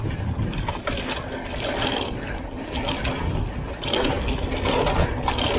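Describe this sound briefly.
Mountain bike rolling fast down a dirt singletrack: tyres on dirt and loose stones, the bike rattling over bumps, and the rapid ticking of the freewheeling rear hub. A steady low rumble of wind on the handlebar camera runs underneath.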